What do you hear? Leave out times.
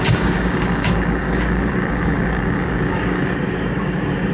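A steady low hum over faint background hiss.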